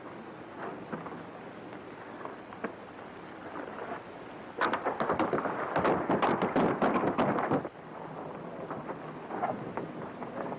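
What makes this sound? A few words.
gunshot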